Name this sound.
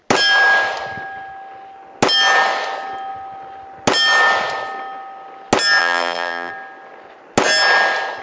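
revolver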